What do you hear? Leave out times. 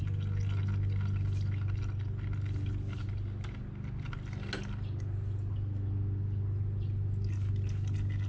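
Engine oil trickling in a thin stream from a motorcycle's drain-plug hole into a plastic drain pan, under a steady low hum.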